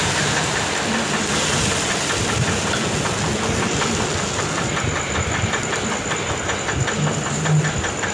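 Thin rava dosa batter sizzling on a very hot dosa griddle: a steady hiss with rapid fine crackles as the lacy batter sets.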